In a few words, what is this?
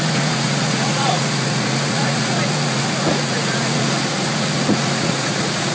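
boat engine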